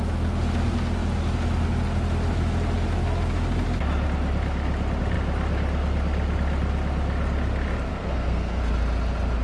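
A motor engine running steadily with a low drone. Its sound changes abruptly about three and a half seconds in.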